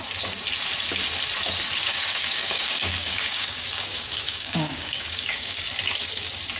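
Batter-coated potato bondas deep-frying in hot oil, a steady sizzle, with a few light clicks of a metal slotted spoon as they are turned in the pan.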